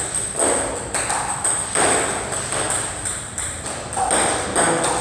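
Table tennis serves: sharp, separate clicks of bat striking ball and the celluloid ball bouncing on the table, about five in all, the loudest about two seconds in.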